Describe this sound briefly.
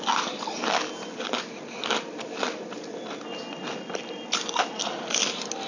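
Close-up chewing and crunching of fried, battered pakoda, with many irregular crisp crackles and snaps.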